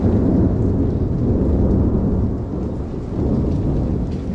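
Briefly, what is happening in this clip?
Tropical thunderstorm.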